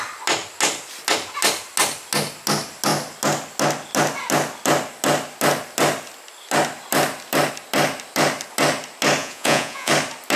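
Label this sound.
chopping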